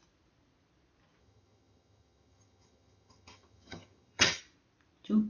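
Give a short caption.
Scissors cutting a strip of card: a few separate sharp snips and clicks.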